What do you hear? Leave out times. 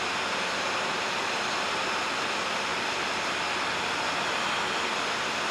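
Steady rushing noise of a tow truck's engine as it rolls slowly into a touchless truck wash bay, mixed with the running water and pumps of the wash.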